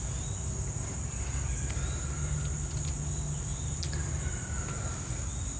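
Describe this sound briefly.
Steady high-pitched insect chorus over a low background rumble, with a few faint clicks.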